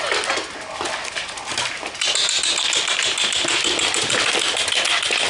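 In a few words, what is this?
dog claws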